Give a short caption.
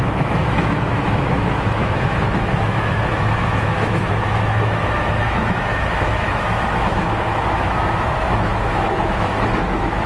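Narita Line commuter train running along the track, heard from inside the carriage: a steady rumble of wheels on the rails.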